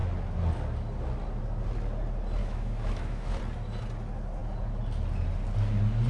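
Bullroarer whirled overhead on its cord: a low, pulsing drone that wavers up and down in pitch. It is strongest right at the start and again from about five seconds in, with a thinner whir in between.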